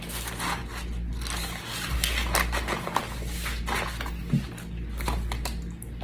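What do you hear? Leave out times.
Packaging crinkling and rustling as it is handled, with scattered clicks, over a steady low hum.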